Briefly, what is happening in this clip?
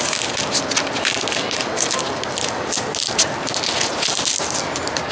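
Gloved hands plucking red grapes off their stems and dropping them into a stainless steel mesh strainer: scattered light clicks and crackles.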